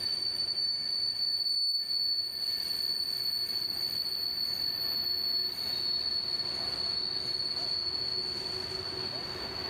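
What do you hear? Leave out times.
Freight cars rolling past on a tight curve, their wheel flanges squealing in steady high-pitched tones over the continuous rumble of steel wheels on rail.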